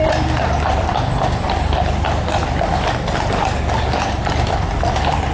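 Hooves of a troop of Household Cavalry horses clip-clopping at a walk on a tarmac road, many irregular, overlapping clops.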